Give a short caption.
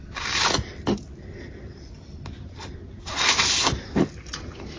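Nitrile-gloved hands handling a newborn puppy while clearing its nose with a bulb syringe: scattered clicks and crackles.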